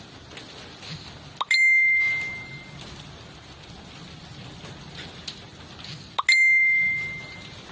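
Two identical bell-like dings about five seconds apart, each struck sharply and ringing out for about a second, over a steady rain-like hiss.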